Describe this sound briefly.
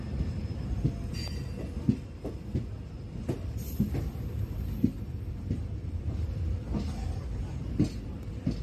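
Trains on the move: wheels rumbling and clattering on the rails.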